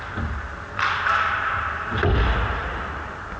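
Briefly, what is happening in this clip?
Ice hockey play in an echoing rink.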